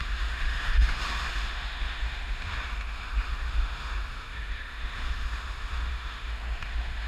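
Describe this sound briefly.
Skis sliding and carving on packed snow, a hiss that swells and fades with the turns, over a steady low rumble of wind buffeting the GoPro's microphone.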